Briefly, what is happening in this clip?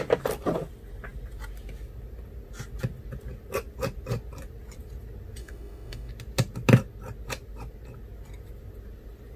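Small clicks, taps and scrapes of a precision screwdriver and small metal phone parts being handled on an opened iPhone 8 display assembly.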